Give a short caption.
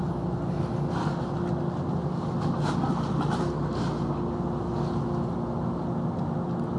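Large car ferry Sunflower's engines running steadily at berth: a low, even hum with several steady tones.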